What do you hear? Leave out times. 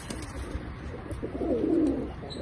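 A flock of domestic pigeons cooing, many overlapping coos repeating throughout.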